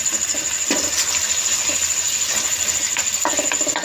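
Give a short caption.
Beef keema with yogurt sizzling in hot oil in a steel kadai while it is stirred and scraped with a spatula, with frequent sharp scrapes and knocks of the spatula against the pan. This is the bhuna stage, frying the mince down well before the potatoes go in.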